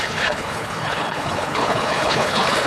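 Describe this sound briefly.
A few light clicks and knocks as the plastic intake manifold of a Chevrolet Spark's E-TEC II 16V engine is handled and seated by hand, over a steady background hiss and rumble.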